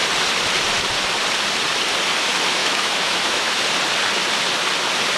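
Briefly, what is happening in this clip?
Shallow rocky stream tumbling over stones and small cascades close by.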